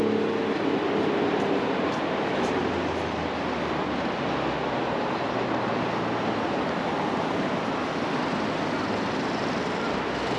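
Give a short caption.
Steady road traffic noise.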